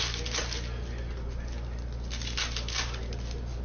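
Trading-card pack wrappers crinkling and tearing in a few short bursts as packs are opened and cards handled, over a steady low hum.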